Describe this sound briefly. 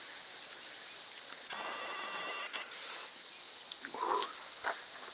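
Loud, steady, high-pitched drone of a cicada chorus.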